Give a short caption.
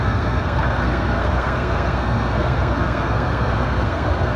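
Fire truck's diesel engine running steadily as a low, even drone, as it does while powering the aerial ladder.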